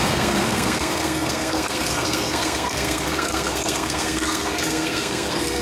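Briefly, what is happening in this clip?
Aquarium water bubbling and trickling steadily from the tank's aerator.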